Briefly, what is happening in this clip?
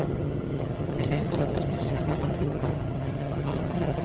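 Running sound heard inside a Keikyu 1500-series electric train car.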